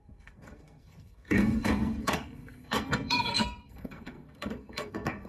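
Metal parts and tools being knocked together: several sharp clanks and knocks starting about one and a half seconds in, a brief metallic ring a little later, and lighter taps near the end.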